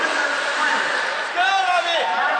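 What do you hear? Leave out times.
Spectators chattering and calling out at an indoor ice hockey game, with sharp knocks of sticks and puck against the boards.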